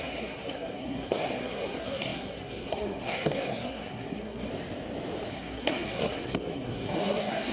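Hockey game on an ice rink: a steady hiss of skates on ice with sharp clicks of sticks and puck scattered through it. Near the end a referee's whistle blows as play is stopped after a goalmouth scramble.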